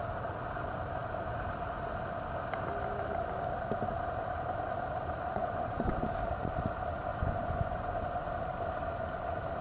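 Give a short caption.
Steady mechanical hum.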